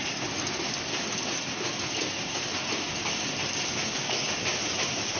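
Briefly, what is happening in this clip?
Passenger train running steadily at speed, heard from on board: continuous noise of the wheels and carriage on the rails.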